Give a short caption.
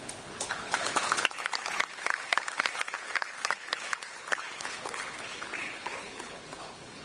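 Audience applause.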